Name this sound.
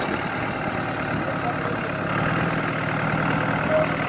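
vehicle engine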